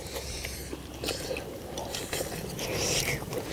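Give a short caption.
Mukbang eating sounds: people chewing and slurping braised spicy chicken drumsticks, with irregular smacks and sucks of the mouth at the meat.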